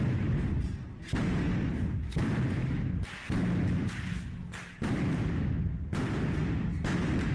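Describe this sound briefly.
A batteria of firecrackers going off in a dense, near-continuous barrage of very loud bangs.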